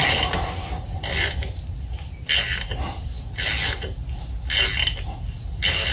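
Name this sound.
ratchet wrench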